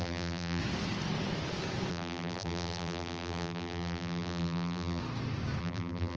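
Steady low rumble of road traffic, with a few faint clicks about two and a half seconds in.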